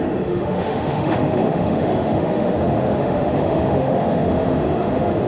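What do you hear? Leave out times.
A steady, loud rushing roar throughout.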